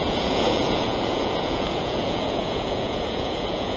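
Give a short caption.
Rough sea breaking and washing over coastal rocks, a steady rushing surf noise.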